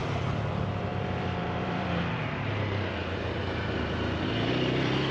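Small 125 cc single-cylinder engines of a Honda motorcycle and scooter running on a track. The engine pitch drops about two seconds in, then rises as the sound grows louder near the end, as a bike comes closer.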